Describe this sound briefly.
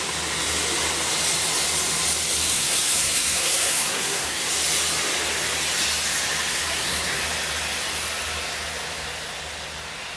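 South Western Railway Class 159 diesel multiple unit passing over a level crossing.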